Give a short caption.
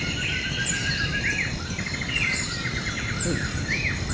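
Forest ambience: several birds chirping and trilling in quick, varied calls, over a steady high insect drone.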